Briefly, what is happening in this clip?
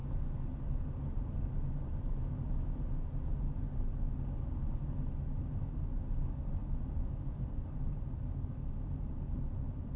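Dodge Charger running flat out at a steady high speed, heard from inside the cabin: a loud, even rumble of engine, tyres and wind noise with a steady pitch. Two short clicks sound late on.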